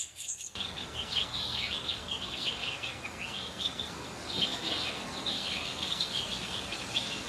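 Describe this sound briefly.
House finches chirping at the nest: the adults' twittering calls and the nestlings' high, rapid begging calls while being fed. The chirping runs on in several stretches that switch abruptly between a fast, even, very high trill and lower, irregular twittering.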